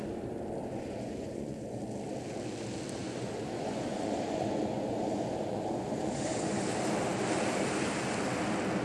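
Distant jet noise from a USAF F-15's twin turbofan engines, a steady rumble that grows louder and brighter from about halfway as the jet comes nearer.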